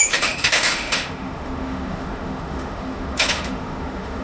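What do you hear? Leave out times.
African grey parrot making sharp clicks and clacks in scattered bursts.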